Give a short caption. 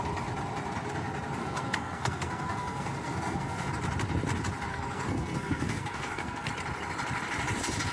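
Miniature steam train running along the track, heard from a passenger car right behind the locomotive: a steady rumble of wheels on rail with frequent short clicks.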